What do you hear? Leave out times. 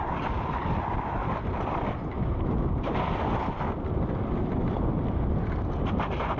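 Steady rushing wind on the microphone mixed with the rolling rumble of BMX bike tyres on an asphalt path at speed.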